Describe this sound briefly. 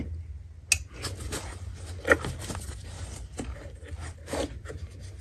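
Hand-work under a car bonnet around the fuel filter: a gloved hand and a cloth rag rubbing and scraping against hoses and pipes, with many scattered small clicks and knocks of plastic and metal parts, over a low steady hum.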